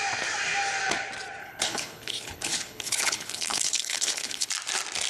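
Foil wrapper of a 2010 Topps Chrome baseball card pack crinkling and crackling in the hands as it is opened, louder and denser in the second half.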